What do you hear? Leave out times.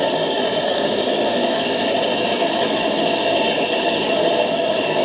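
Steady underwater hum and hiss with a low mechanical drone, unchanging throughout, with no distinct events.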